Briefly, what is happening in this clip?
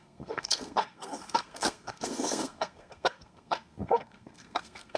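A person slurping and chewing spicy enoki mushrooms close to a clip-on microphone: a run of noisy slurps with many sharp mouth clicks and smacks between them.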